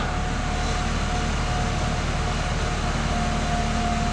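2004 Ford F-650 rollback's engine idling steadily, a deep even hum with a thin steady whine over it.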